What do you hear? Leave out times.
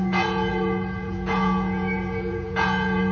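A large church bell tolling.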